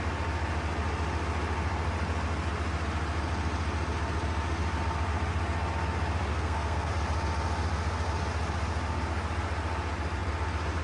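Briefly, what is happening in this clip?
Massey Ferguson 385 tractors' diesel engines running steadily under heavy load while hauling a loaded sugarcane trolley through sand.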